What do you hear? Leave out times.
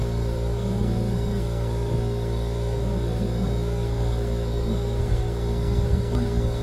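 A steady hum made of several fixed tones, over an irregular low rumble of wind on the microphone.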